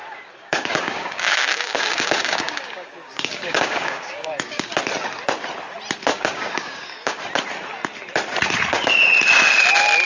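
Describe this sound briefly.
Aerial display fireworks going off in quick succession, with many sharp bangs and crackling bursts.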